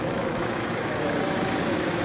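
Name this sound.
balloon burner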